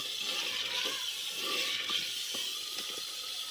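Potato-and-cauliflower curry cooking in a clay pot over a wood fire, giving a steady hiss, while a wooden spoon stirs through it with a few light clicks and scrapes against the pot.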